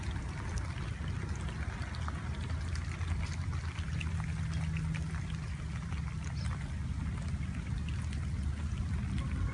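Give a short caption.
Steady rain falling on a pool and gravel with runoff water trickling, scattered sharp drop ticks, and a steady low rumble underneath.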